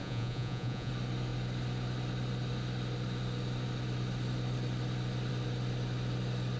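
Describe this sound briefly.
Steady drone of a light high-wing airplane's piston engine and propeller in flight: a constant low hum with a haze of air noise over it.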